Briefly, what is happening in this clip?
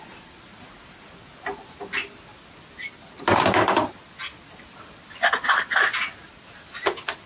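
Scattered wooden clicks and knocks as a small parrot handles a miniature wooden bird ladder against a larger wooden ladder.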